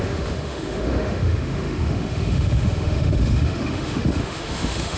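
Motorbike engine and road noise heard from the pillion seat while riding along a street, a steady low rumble that swells and eases.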